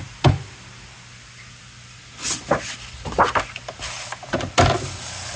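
Paper-crafting handling sounds: a few light knocks and taps on the work surface mixed with short rustles of cardstock being moved, with one sharper knock near the end.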